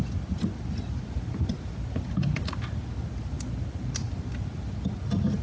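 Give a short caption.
Scattered light clicks and taps of a carbon fiber drone frame, small M3 screws and a screwdriver being handled on a silicone work mat during assembly.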